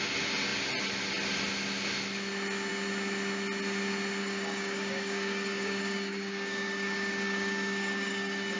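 Steady machinery drone inside an aircraft cabin: an even rushing noise with a constant hum and a second, higher held tone above it, unchanging throughout.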